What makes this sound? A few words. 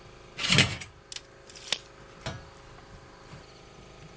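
cordless driver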